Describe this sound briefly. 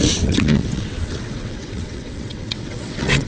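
Low, fluctuating rumble of wind buffeting the microphone on a small boat.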